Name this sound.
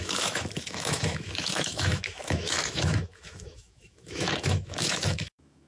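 slime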